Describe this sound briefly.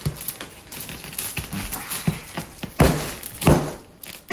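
A hard sugar loaf pounded with the butt of a large kitchen knife's handle on a countertop: a series of sharp knocking blows at irregular intervals. Softer knocks come first.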